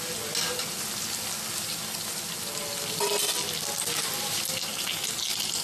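Besan-battered stuffed green chillies deep-frying in hot oil in a metal wok: a steady sizzle with crackling pops, and a louder clatter about three seconds in.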